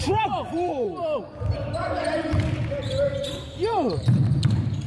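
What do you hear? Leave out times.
A basketball being dribbled and played on a sports-hall wooden court: repeated ball-bounce thuds with a few sharp squeaks of trainers on the floor, under indistinct shouting from players and onlookers, all echoing in the large hall.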